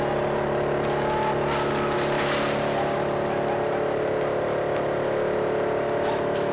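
Wood chipper running steadily at speed, with a burst of cracking and crunching about one to two seconds in as a Traxxas TRX-4M mini RC crawler is pulled into the drum and shredded. Scattered clicks of debris follow.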